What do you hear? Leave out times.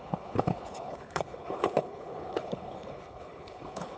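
Skateboard wheels rolling over concrete: a steady rolling rumble broken by many sharp clicks and knocks.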